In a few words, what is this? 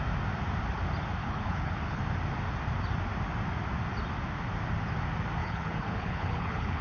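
traffic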